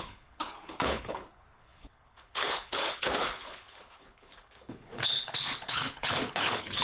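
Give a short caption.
Steel pry bar being driven under a rotted plywood subfloor on a bus's metal floor.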